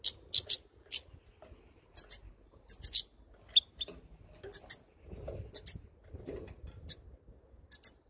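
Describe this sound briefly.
Goldfinch giving short, high 'chir' calls one after another.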